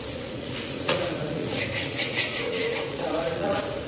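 A steel ladle scraping and turning fried rice around a large steel pan on a gas burner in quick repeated strokes, with a sharp clink of metal on metal about a second in, while the rice sizzles.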